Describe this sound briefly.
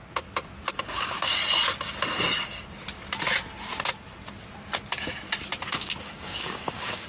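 Folding camp cot being assembled.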